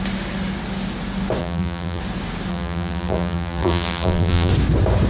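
Hands smoothing and tucking terry-cloth towels stacked on a wooden board: soft rubbing with a few light taps, more of them in the second half, over a steady low hum.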